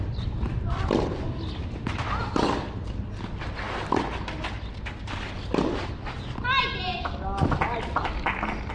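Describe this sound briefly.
Tennis rally on a clay court.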